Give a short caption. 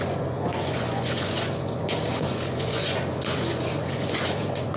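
A fork mashing a raw burger mince mixture in a plastic bowl: irregular clicks and taps of the fork against the plastic, over a steady low hum.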